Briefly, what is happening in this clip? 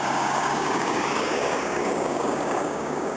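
Road traffic.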